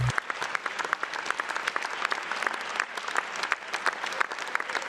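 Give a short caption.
Theatre audience applauding: dense, irregular clapping from many hands.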